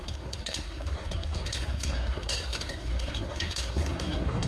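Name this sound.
footsteps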